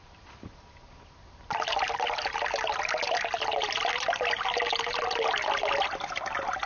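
Spring water pouring from a spout into a stone trough, splashing and gurgling. It comes in suddenly about a second in after a quiet start with a few faint ticks, and eases a little near the end.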